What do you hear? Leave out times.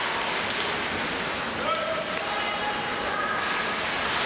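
Ice hockey game sound in a near-empty rink: a steady wash of rink noise under scattered short shouts and calls from players, with a few sharp knocks along the way.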